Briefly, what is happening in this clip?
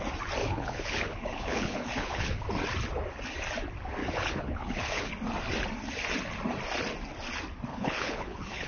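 Beach ambience: small waves lapping and splashing at the shore.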